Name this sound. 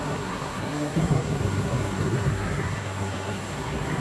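drone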